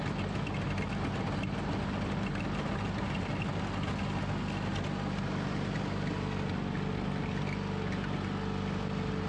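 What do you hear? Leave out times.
John Deere 420 garden tractor's air-cooled Onan twin-cylinder engine running steadily as the tractor drives and pushes snow with its front plow blade.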